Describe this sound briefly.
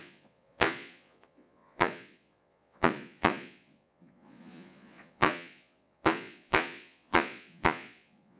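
A homemade wooden club studded with nail points hammered repeatedly into a solid oak barrel head: some two dozen sharp wooden whacks at an uneven pace.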